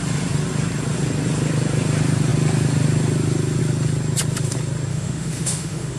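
A motor vehicle's engine running steadily as it passes, swelling louder midway and easing off. There are a couple of sharp clicks near the end.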